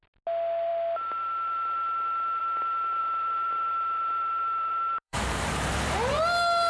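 Two-tone fire dispatch page: a short lower tone, then a long steady higher tone that cuts off suddenly. It is followed by the fire engine's Federal Q2B mechanical siren winding up, its pitch rising quickly and then climbing slowly. Near the end a steady horn blast starts.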